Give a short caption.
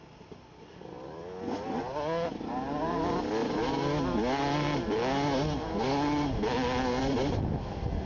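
Dirt bike engine heard from the rider's own helmet, revving up and down again and again as the throttle is opened and closed.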